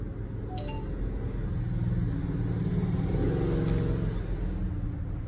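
A low rumble that swells through the middle and eases off again, with a couple of faint sharp clicks near the end from the steel nail instrument working at the toenail.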